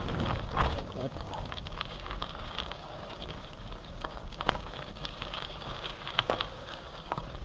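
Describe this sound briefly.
Gravel bike riding, heard from a handlebar-mounted camera: a low rumble of tyres and wind on paved road.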